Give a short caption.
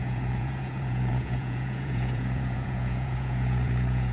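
Mahindra 575 DI tractor's four-cylinder diesel engine running steadily while hauling a loaded sugarcane trolley.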